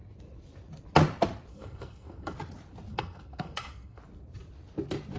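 Plastic parts of an LG front-loading washing machine door knocking and clicking as they are handled and set down: two sharp knocks about a second in, then scattered lighter clicks.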